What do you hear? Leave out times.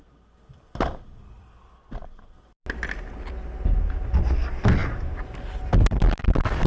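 Handling noise close to the microphone.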